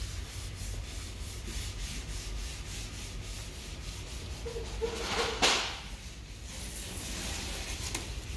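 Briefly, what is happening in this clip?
Hand scuffing of a minibus's painted body panels with an abrasive scuff pad: repeated rubbing strokes over a steady low rumble.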